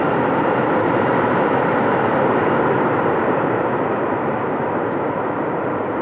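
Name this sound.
jet engine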